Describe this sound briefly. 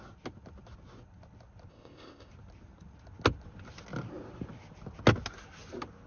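Plastic dashboard trim clips popping loose as the top dash panel is pulled off by hand.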